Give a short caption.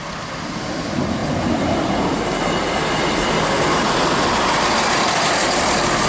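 Class 170 Turbostar diesel multiple unit passing close by.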